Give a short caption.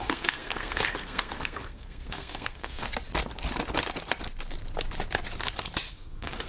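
Plastic cat-snack packaging being handled, crinkling and crackling, with dense irregular clicks and rustles that thicken in busier stretches.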